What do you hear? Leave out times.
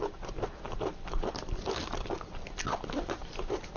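Crunchy honey wheat braided pretzel twists being chewed close to the microphone.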